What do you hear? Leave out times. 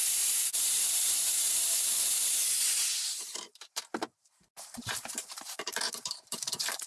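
An adjustable spanner and pliers clinking and scraping on a cast-iron vice part while a nut is worked loose, in irregular metallic clicks.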